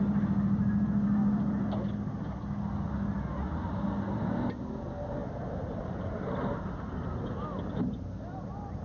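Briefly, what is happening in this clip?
Lifted pickup truck's engine running under load as it drives through a mud pit, revving up and down.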